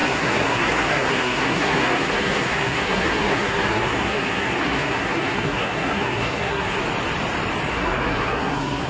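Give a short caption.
Steady roar of a muddy flood river rushing in spate.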